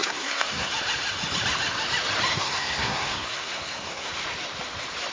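Steady rushing noise of wind and small choppy waves, easing a little partway through.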